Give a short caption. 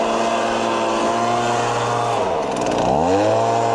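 Lawn mower engine running steadily, its pitch sagging sharply and recovering several times.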